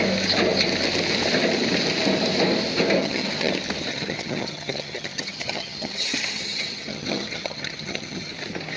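Bulldozer at work: a dense, steady clatter of stones and steel, with the engine's low running sound fading about one and a half seconds in and a hissing rush from about five and a half to eight and a half seconds in.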